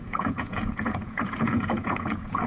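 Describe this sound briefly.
Water splashing and slapping against the hull of a one-person outrigger canoe being paddled, in irregular surges.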